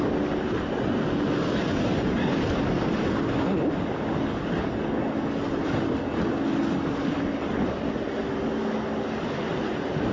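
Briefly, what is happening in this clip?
Whitewater rapids rushing and splashing against an inflatable kayak as it runs down the river, with the paddle dipping into the water.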